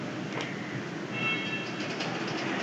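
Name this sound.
room tone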